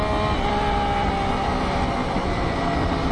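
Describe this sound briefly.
Triumph Daytona 675's three-cylinder engine through a loud aftermarket sport exhaust, revving up and down under way.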